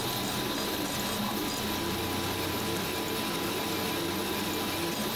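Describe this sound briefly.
RepRap Huxley 3D printer running a print: its stepper motors hum and whine as the extruder head moves, the pitch stepping up and down as the moves change.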